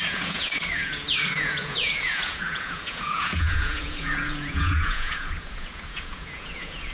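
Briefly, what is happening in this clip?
Two series of turkey yelps, each a run of four or five short notes falling in pitch.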